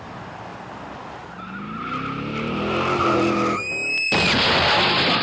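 Steady road noise in a moving lorry's cab, then a rising pitched whine and a brief high tyre squeal. A little over four seconds in comes a loud crash of crumpling metal as a small hatchback slams into the back of a lorry, lasting about two seconds.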